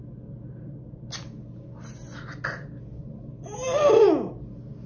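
A woman's loud cry of pain, falling in pitch, about three and a half seconds in, as a facial wax strip is ripped off her upper lip. A few short, sharp noises come before it, around one to two seconds in.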